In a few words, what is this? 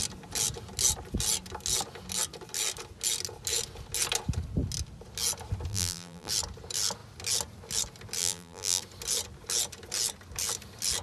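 ratchet wrench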